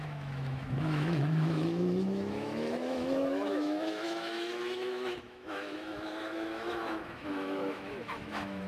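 Rally car engine revving hard as the car approaches, growing louder. The revs fall away, climb in one long pull, then drop sharply about five seconds in at a gear change, before falling and rising again near the end.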